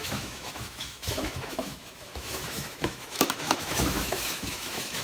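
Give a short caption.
Cardboard box and packing material being handled as a heavy food processor base is worked out of its box.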